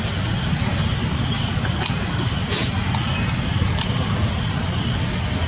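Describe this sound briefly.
Outdoor ambience: a steady high-pitched buzz of insects over a constant low rumble.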